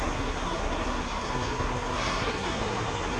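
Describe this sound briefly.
Semi truck's diesel engine running steadily with a low rumble as the rig rolls slowly, heard from a microphone outside the cab.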